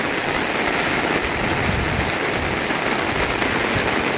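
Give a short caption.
Heavy rain pouring steadily on fields and trees.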